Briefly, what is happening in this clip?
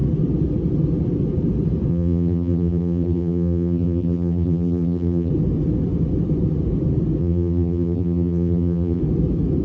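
Steady, loud, low rumble of an Airbus A321 heard inside the passenger cabin in flight: engine and airflow noise that stays level throughout.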